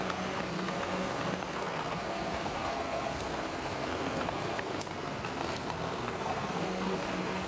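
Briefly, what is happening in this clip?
Steady rain falling on broad lotus leaves, an even patter with no break.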